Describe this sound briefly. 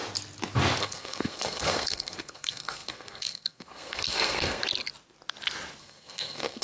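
Popping candy crackling in the mouth: irregular small sharp pops and crackles, scattered and uneven.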